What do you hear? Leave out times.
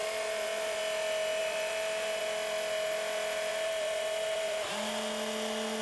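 Small electric motor of the model submarine's dive-tank system running steadily with a whine, blowing the tanks.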